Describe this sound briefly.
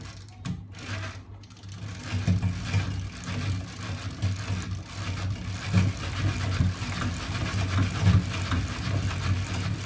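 Home-built magnet-assisted engine rig running: its roller chains, sprockets and spinning shafts with a weight-plate flywheel make a steady, fast mechanical clatter over a low hum.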